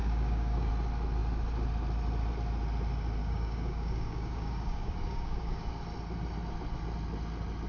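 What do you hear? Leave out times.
Caterpillar bulldozer diesel engine running steadily.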